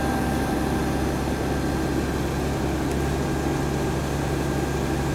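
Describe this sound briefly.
Massey Ferguson 6465 tractor engine running steadily under the load of a plough.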